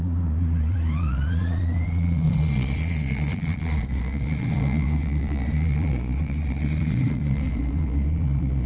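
Radio-controlled helicopter in flight: a high whine from its motor and drive rises in pitch over about a second, then holds steady, above a steady low hum.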